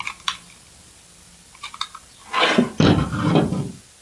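Craft-table handling while burlap is glued onto a glass mason jar: a few faint clicks, then a rustle and a sharp thunk on the tabletop about three seconds in, as the hot-glue gun is moved aside and the burlap is pressed down.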